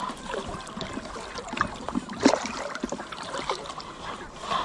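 Water sloshing and splashing around a small float or vessel, with scattered small knocks and one sharper, louder sound about halfway through.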